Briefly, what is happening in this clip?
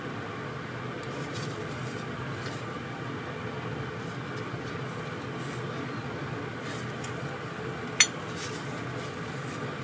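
Small clicks and clinks of carburetor parts (vacuum slide, diaphragm, needle, springs) being handled in gloved hands and set down.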